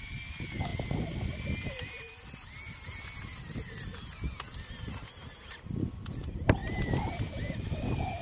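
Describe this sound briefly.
Electric drive motors and gearboxes of a radio-controlled Bruder Cat D5 model bulldozer whining steadily, the pitch wavering as it drives and pushes dirt with its blade. Irregular low rumbling sits underneath.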